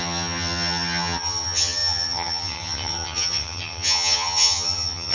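Bush ambience: insects trilling in one steady high-pitched note, with short low chirps recurring irregularly throughout.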